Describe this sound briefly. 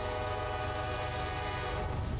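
Nathan K5LA five-chime horn on a CSX GE Dash 8-40CW freight locomotive blowing a long series of blasts, broken by brief gaps, over the low rumble of the passing train.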